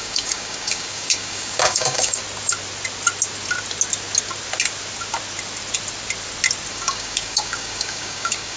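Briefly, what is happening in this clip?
Yemen (veiled) chameleon chewing its food: faint, irregular crunchy clicks.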